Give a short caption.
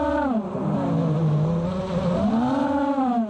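Racing quadcopter's Cobra 2206 2100kv brushless motors and 5x4.5 props whining, the pitch rising and falling with the throttle.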